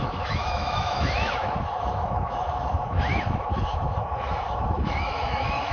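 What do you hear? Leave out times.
Small electric motors and gearboxes of radio-controlled scale construction models whining steadily.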